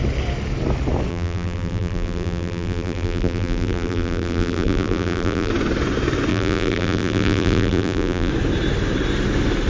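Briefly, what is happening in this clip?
Multirotor drone's propellers humming steadily, the low tones swelling and easing as the throttle shifts.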